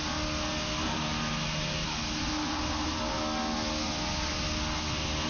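Heller CP 6000 CNC machining centre's end mill roughing steel in a steady, loud cutting run.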